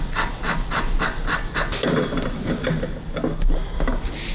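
Steel lock nut spun by hand down the threaded end of a Harley-Davidson WLA seat post spring rod, metal threads rasping in quick even strokes, about five a second. About two seconds in a clunk, then scattered light knocks of metal parts being handled.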